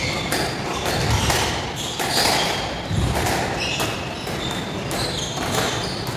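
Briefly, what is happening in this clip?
Squash rally: the ball smacks off rackets and walls again and again at an irregular pace, with shoes squeaking and scuffing on the wooden court floor.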